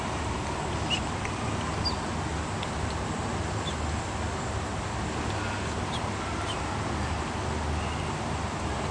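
Steady room noise with a low hum from the electric fans running in a prayer hall, with a few faint, short high chirps scattered through it.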